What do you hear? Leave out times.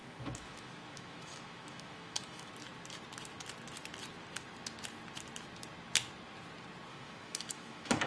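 A small screwdriver driving a screw into a plastic robot-kit part: scattered light clicks and ticks of the screw and parts being handled.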